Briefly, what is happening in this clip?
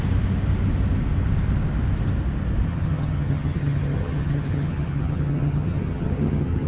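Steady low rumble of city traffic, with a few faint high chirps over it.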